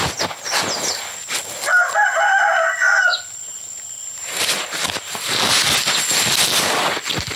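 A rooster crowing once, about two seconds in, for about a second and a half; scattered clicks before it and a stretch of scratchy noise after it.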